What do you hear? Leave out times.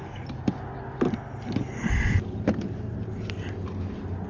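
Knocks, clicks and a short scuffle as a freshly landed largemouth bass, a landing net and a plastic measuring board are handled against a plastic kayak, over a steady low hum.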